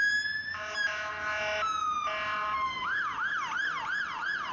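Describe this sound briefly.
London Fire Brigade fire engines turning out.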